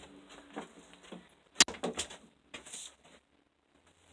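Rummaging and handling noises, with one sharp knock about two seconds in and a few softer knocks after it.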